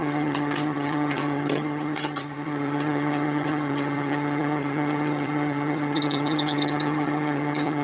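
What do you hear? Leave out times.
Metal spoon and glass pot lid clinking and scraping against a stew pot, in scattered sharp clicks. A steady low hum runs underneath.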